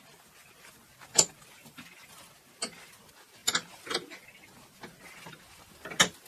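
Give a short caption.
Scattered metallic clinks and knocks of steel rebar being handled and reset in a cast-iron bench vise during cold bending, with quiet gaps between them. Several sharper strikes ring briefly.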